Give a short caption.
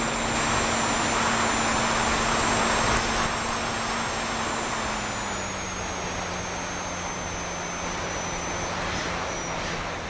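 Onboard sound of a Parkzone F4F Wildcat RC plane in flight: the electric motor and propeller hum steadily under a rush of wind over the taped-on camera. A thin high whine rides on top.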